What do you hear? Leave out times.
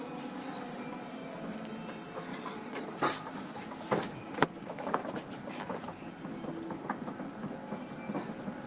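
Shopping trolley rolling over a concrete warehouse floor: a steady rattle and rumble, with a few sharp knocks.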